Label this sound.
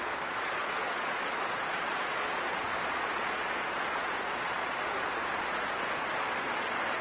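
applause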